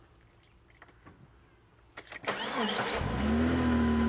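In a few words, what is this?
engine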